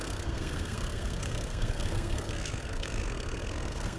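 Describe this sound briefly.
Steady low rumble of a bicycle being ridden, wind and rolling noise on the microphone, with scattered small clicks and rattles.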